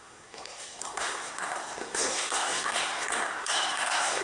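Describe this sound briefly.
Table tennis rally: the celluloid ball clicking off the rubber bats and bouncing on the table in quick succession, echoing in a large hall.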